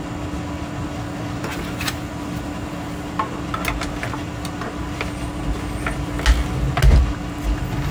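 Plastic cutting plates with a metal die being slid into a small manual die-cutting machine: a few light clicks and scrapes, then one sharp knock about six and a half seconds in, over a faint steady hum.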